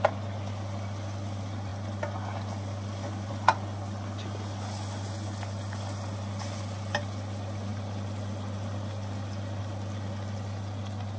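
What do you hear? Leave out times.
Chicken curry sizzling steadily in a stainless steel pot, over a steady low hum.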